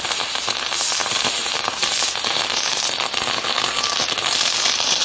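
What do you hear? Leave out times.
Fireworks on a Mexican castillo tower going off: a dense, continuous crackling and popping of firecrackers and sparkling pyrotechnics.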